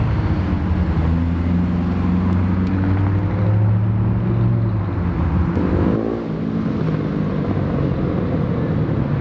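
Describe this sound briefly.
McLaren sports cars' twin-turbo V8 engines running as the cars pull away and drive past on a street, heard in several cut-together clips.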